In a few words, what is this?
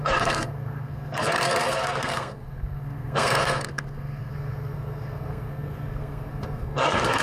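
welder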